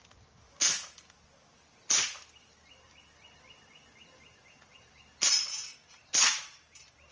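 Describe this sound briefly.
Daisy/Winchester M14 CO2-powered semi-automatic air rifle firing nine sharp shots.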